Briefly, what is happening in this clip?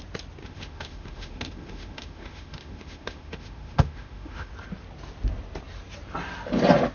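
Hands kneading and handling soft bread dough in a plastic basin.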